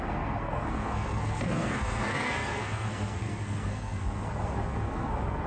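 A classic Pontiac GTO's V8 engine running steadily as the car is driven, heard from inside the cabin as a low rumble with road noise.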